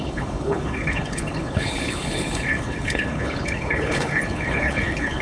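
Engine oil draining from the open sump drain hole into a drain pan: a faint steady trickle and dripping. A faint, high, steady tone runs in the background from about half a second in until near the end.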